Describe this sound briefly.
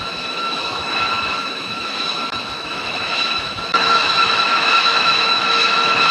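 Jet engines of a parked B-2 Spirit bomber running, a steady high-pitched turbine whine over a rushing hiss.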